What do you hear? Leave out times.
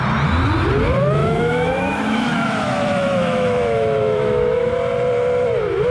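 FPV quadcopter's brushless motors whining, the pitch dipping, climbing and easing off with throttle.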